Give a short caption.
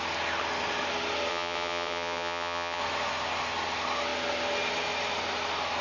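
Cessna 172's piston engine and propeller droning steadily, heard from inside the cockpit during the climb. The engine is at reduced climb power, about 24 inches of manifold pressure and just under 2500 RPM.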